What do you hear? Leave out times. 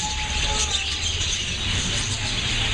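A large flock of budgerigars chattering and twittering continuously, a dense steady din of many birds at once over a low rumble.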